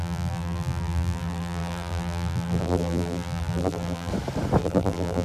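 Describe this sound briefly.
Motorboat engine running at a steady cruise, a low even hum, with water rushing past the hull and wind on the microphone.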